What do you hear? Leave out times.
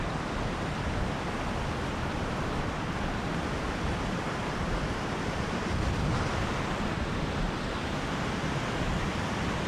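Steady rush of a mountain stream and waterfall, with wind buffeting the microphone in low, uneven rumbles.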